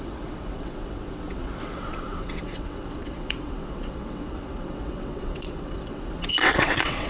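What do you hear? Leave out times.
Small metal lock pins being pushed out of a Tianda lock's core and clinking with a short ring as they drop onto a hard surface, with light ticks of the steel tool against the lock between. Two clinks stand out.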